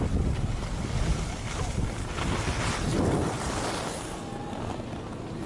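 Wind buffeting an action camera's microphone while skiing downhill, over the hiss of skis sliding on snow; the hiss grows brighter for a second or so about two and a half seconds in as the skis are edged into a turn.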